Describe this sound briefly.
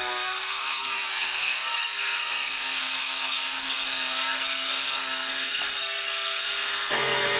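Black Spur corded jigsaw cutting a curve through a wooden board, its motor whining steadily as the blade saws.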